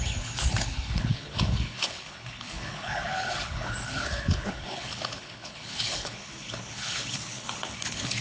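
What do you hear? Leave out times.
Scattered clicks and knocks of a cooking pot and its contents being handled to get cooked shrimp out.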